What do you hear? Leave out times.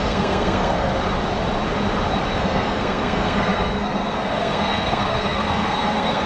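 Jet engines of an Airbus A350-941 airliner (Rolls-Royce Trent XWB turbofans) running loud and steady: a dense rushing noise with a faint, steady high whine.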